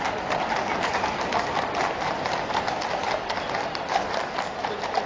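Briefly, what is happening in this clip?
Clip-clop of several police horses' shod hooves on the tarmac road as a mounted column walks past, many irregular overlapping hoof strikes.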